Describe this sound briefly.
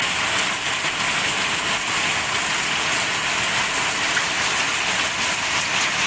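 Steady rain falling, an even hiss of drops on leaves and ground.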